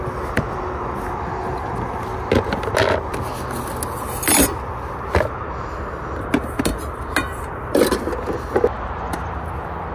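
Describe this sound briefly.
Scattered knocks and clatters of camping gear being handled and packed into a plastic storage tote.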